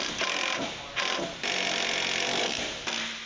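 A steel hammer striking repeatedly, driving a sway bar arm onto the bar's splined end; several blows with the metal ringing between them.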